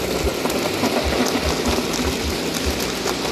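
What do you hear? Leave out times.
N-scale model electric locomotive hauling tank wagons along the track.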